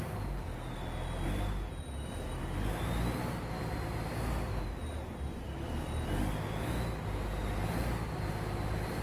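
Boat engine running steadily, a deep rumble with a thin high whine that slowly wavers in pitch.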